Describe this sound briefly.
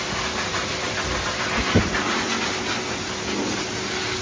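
Hose-fed high-velocity pet dryer blowing steadily on a Rottweiler's coat, a loud even hiss.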